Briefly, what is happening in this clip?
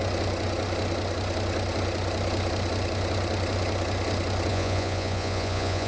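Underfloor diesel engine of a Caravelle (AMX4500) railcar running while the car stands still, with a steady low hum.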